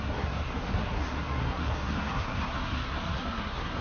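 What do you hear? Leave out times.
Ford Explorer's 3.5-litre V6 idling steadily.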